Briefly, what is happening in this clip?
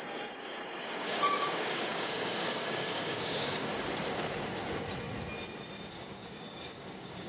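Empty intermodal container flat wagons of a freight train rolling past close by, wheels running over the rails.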